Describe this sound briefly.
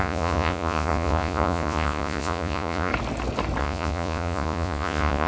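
Food boiling in a cooking pot, a steady bubbling with many small pops. The food is now cooked through.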